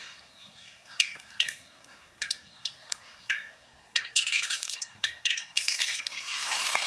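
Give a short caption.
Scattered metallic clinks and scrapes.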